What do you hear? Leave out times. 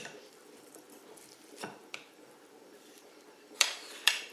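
Hand-held metal patty press being fitted together and pressed on a wooden board: a handful of short metal clinks and knocks as its parts meet and set down.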